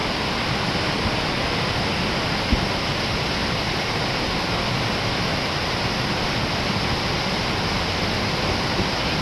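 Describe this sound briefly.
Multnomah Creek rushing over rocks at the top of Multnomah Falls: a steady, unbroken rush of falling water.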